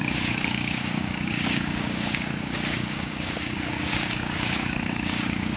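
Footsteps swishing through tall, wet rice plants and grass, a soft rustle every half second or so, over a steady low drone.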